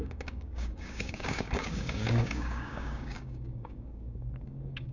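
A folded paper leaflet being unfolded and handled: crisp paper rustles and flicks over the first three seconds or so, then only a couple of faint ticks.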